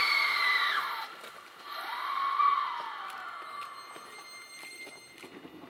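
A train's air horn sounds one blast of about a second right at the start, its pitch sagging as it cuts off. About one and a half seconds in, a lower tone rises and then slowly falls away over the next couple of seconds, during slow yard shunting of Keikyu trains.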